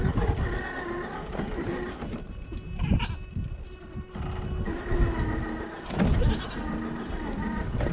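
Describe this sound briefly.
Goats bleating over and over in wavering calls.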